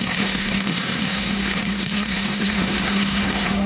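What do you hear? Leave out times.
Wire-feed (MIG) welding on a steel frame.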